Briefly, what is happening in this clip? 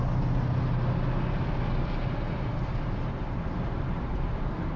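Cabin noise of a 2020 Lexus ES 350 at highway speed: steady tyre and road rumble with the 3.5-litre V6 humming underneath.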